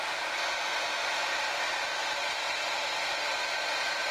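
Hand-held hot-air blower running steadily with an even airflow rush, aimed at small capacitors to warm them while fault-finding on the board.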